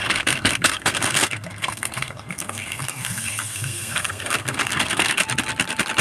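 Dry semolina poured from a crinkly plastic packet into a stainless steel bowl: the packet crackling and the grains pattering into the bowl as a rapid, irregular run of small clicks.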